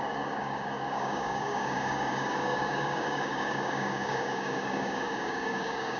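Belgian SNCB Class 41 diesel multiple unit moving slowly past: a steady hum from its diesel engines and cooling fans, with several steady tones and no change in level.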